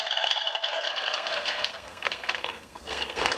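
Toasted hazelnuts poured from a bag into a blender beaker: a dense rattle of nuts landing for about two seconds, then scattered clatters as the last ones drop in.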